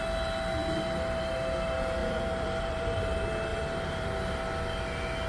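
Hydraulic-drive standing seam roll forming machine running, a steady whine over a low rumble.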